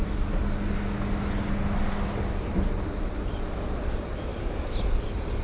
金崙村, Taimali Township - the embankment
Next to the embankment .Traffic Sound, The distant sound of train traveling through